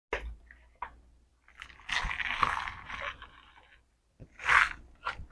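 Crunchy candy being chewed: a couple of separate crunches, then a denser stretch of crunching in the middle, and a louder crunch near the end.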